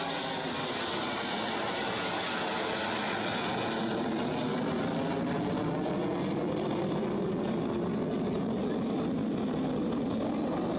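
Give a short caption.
Jet fighter flying past: a loud, steady rush of jet engine noise.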